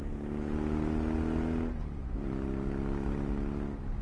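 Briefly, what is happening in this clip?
BMW R18's 1,802 cc boxer twin engine.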